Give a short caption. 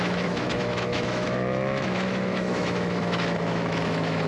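Yamaha MT-07's parallel-twin engine through a Mivv GP Pro carbon full exhaust system, heard from the moving motorcycle.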